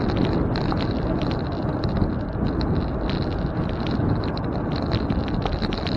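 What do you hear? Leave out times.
Riding noise from a moving bicycle: wind on the microphone with tyre and road rumble, a steady rush with scattered small clicks and rattles.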